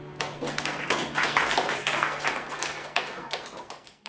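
The last strummed chord of an acoustic guitar rings out and dies away while clapping breaks out about half a second in, irregular and growing louder, then fading near the end.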